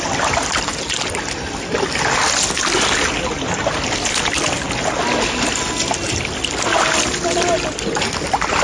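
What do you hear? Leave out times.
Coracle on a river: quiet water lapping with a few soft paddle splashes, and faint voices in the background.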